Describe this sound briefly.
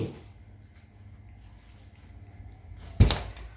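A steel pick tool clicking and scraping against a small stainless-steel fill valve as its O-ring seal is pried out, with a few sharp metal clinks.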